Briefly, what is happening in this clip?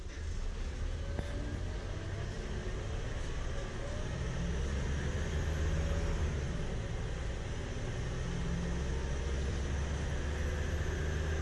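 Cabin sound of a Scania K230UB bus under way: the 8.9-litre five-cylinder Scania DC9 diesel runs steadily under road noise.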